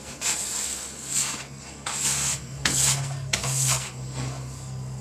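Hand brush sweeping scattered trash across a hard floor into a dustpan, with a quick bristly swish about every half second.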